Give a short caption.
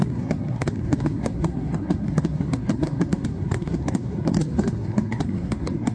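Aerial fireworks going off in a rapid, continuous barrage of bangs and crackles with a steady rumble beneath.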